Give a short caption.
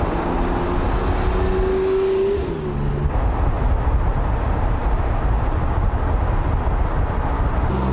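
Porsche 911 Speedster (997)'s 3.8-litre flat-six running at speed, mixed with road and wind noise.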